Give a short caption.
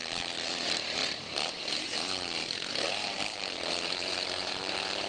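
Single-cylinder four-stroke engine of a 441 BSA Metisse scrambler racing over rough ground, its revs climbing and falling as the throttle is worked, with a few brief dips where the rider rolls off before opening up again.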